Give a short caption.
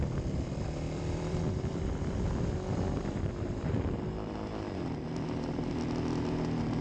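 Kawasaki D-Tracker's single-cylinder four-stroke engine running under way.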